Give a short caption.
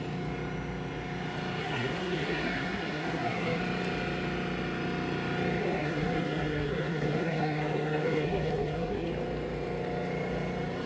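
A car engine idling steadily, an even low hum with a constant pitch.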